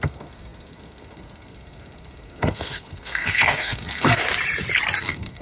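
Spinning reel being cranked, its gears and handle ticking in quick runs of clicks as line is wound in, starting about two seconds in.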